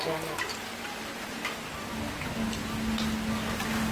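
A few scattered light clicks of chopsticks and spoons against bowls and plates. A faint steady hum comes in about two and a half seconds in.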